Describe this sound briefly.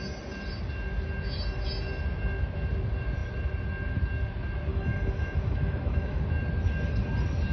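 Freight train of autorack cars rolling past at a grade crossing: a steady heavy rumble of wheels on rail.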